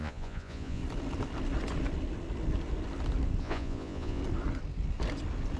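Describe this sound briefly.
Giant Trance 3 mountain bike descending a dirt trail, heard from a GoPro on the bike: a steady rush of wind on the microphone mixed with tyre noise on dirt and the bike rattling over bumps.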